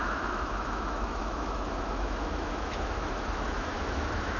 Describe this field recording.
Wind and cicadas on the top of Montemor-o-novo Convent, on a sunny summer afternoon. Stereo matched pair of primos 172 mics into a SD Mixpre6.